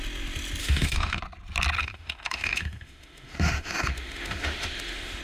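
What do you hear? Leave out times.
Dirt bike engine running steadily while riding over rough ground, with several sharp knocks and clatters from bumps.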